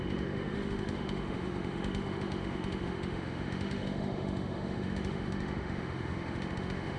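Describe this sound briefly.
Chainsaw running steadily at a constant speed.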